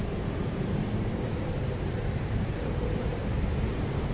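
Steady low rumble of distant road traffic with a faint engine hum, mixed with wind on the phone's microphone.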